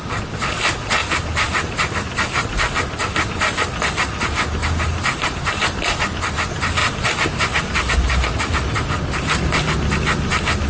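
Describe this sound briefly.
RETROL kit model beam steam engine running steadily: a rapid, even patter of exhaust puffs and small mechanical clicks from the cylinder, valve gear and beam.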